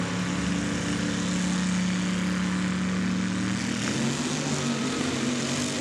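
Engines of two modified 4x4 mud trucks running at the start line, then launching and accelerating away about three and a half seconds in.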